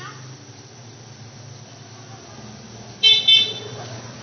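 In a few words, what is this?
vehicle horn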